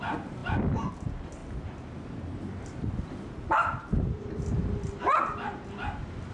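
A dog barks several times in short, separate barks, loudest a little under four seconds in and again at about five and a half seconds.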